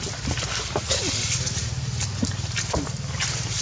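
Baby macaque giving a couple of faint, short whimpers about a second in, over a steady low background hum, with one sharp click about three seconds in.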